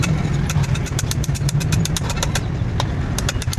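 An engine running with a steady low hum that fades about two seconds in, with many sharp irregular clicks over it.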